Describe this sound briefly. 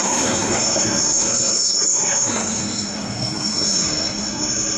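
Rhaetian Railway passenger train passing close by, its coaches rumbling over the rails with some clickety-clack.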